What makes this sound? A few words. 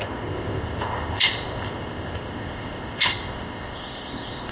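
woodpecker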